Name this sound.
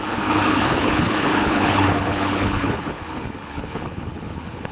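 bulldozer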